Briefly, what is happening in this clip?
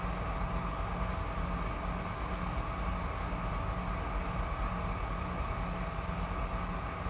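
Steady background hum and hiss of a quiet room, with faint steady tones.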